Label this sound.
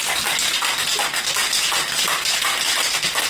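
cocktail shaker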